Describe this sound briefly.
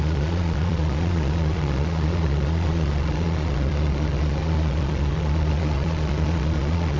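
A light aircraft's engine and propeller droning steadily, heard inside the cabin during the approach to land.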